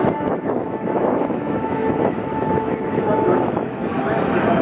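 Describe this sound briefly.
Aircraft passing overhead: the drone of a C-130 tanker's four turboprops.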